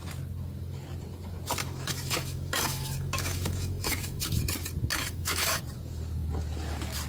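Mason's trowel scraping and tapping wet mortar against stone: a run of short, sharp scrapes and clicks, most between about one and a half and five and a half seconds in, over a faint low hum.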